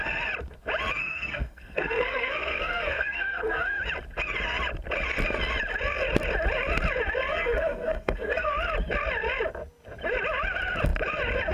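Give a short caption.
RC rock crawler's electric motor and gearbox whining, the pitch rising and falling with the throttle as it climbs over rocks, with a few brief stops.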